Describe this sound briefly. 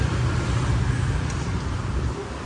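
Street traffic: a motor vehicle's engine running close by.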